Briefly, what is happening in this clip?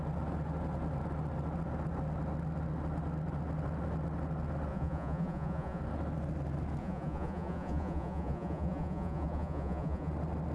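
Steady cabin roar of a Boeing 737-700 in flight, its CFM56-7B turbofan engines and the airflow over the fuselage heard from a window seat, with a steady low hum beneath.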